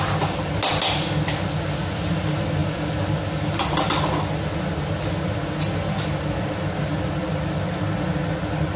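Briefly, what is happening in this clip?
Chopped onions sizzling steadily as they fry in mustard oil in a steel kadai.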